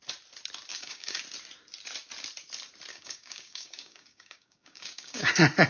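Foil wrapper of a Bowman Draft trading-card pack crinkling as it is torn open by hand, a run of quick crackles. A voice cuts in briefly and louder near the end.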